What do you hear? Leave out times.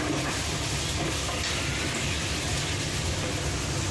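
Sauce sizzling and hissing in a hot wok as it is poured in and stirred with a wooden spatula.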